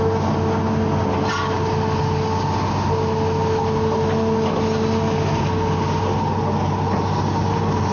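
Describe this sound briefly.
Amphibious excavator's diesel engine running steadily under working load, with a constant whine over its drone and a few faint knocks as the bucket digs in mud and water.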